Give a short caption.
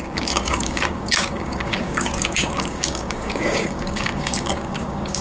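Close-miked eating of galbi-flavoured bibim ramyeon noodles.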